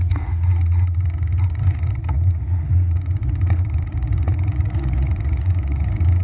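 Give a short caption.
Steady low rumble of wind on the microphone mixed with the hum of a knobby mountain-bike tyre rolling on asphalt while riding.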